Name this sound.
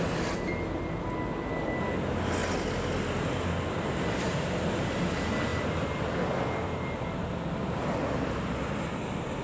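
road traffic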